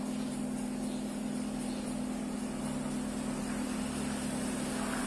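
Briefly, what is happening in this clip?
A steady machine hum with one constant low tone and a hiss, unchanging throughout; the diced pepper landing on the meat makes no sound that stands out.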